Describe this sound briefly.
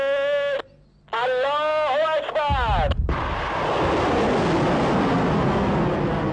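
Missile launch.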